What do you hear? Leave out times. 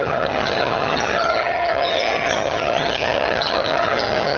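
Gym crowd chatter and calls echoing through a large hall, with a basketball being dribbled and shoes squeaking on the hardwood court.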